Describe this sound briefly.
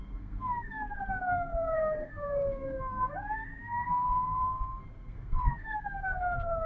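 Ambulance siren wailing.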